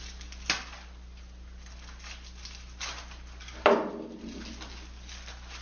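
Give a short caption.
Paper backing being handled and peeled from self-adhesive carpet squares.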